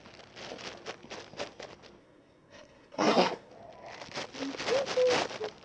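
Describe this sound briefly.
Paper and a spiral-bound activity book being handled: short scratchy rustles and scrapes.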